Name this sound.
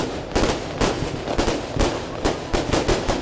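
fireworks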